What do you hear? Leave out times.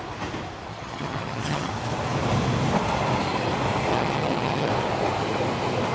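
Electric limited express train approaching and passing close by, its wheels clattering over the rail joints.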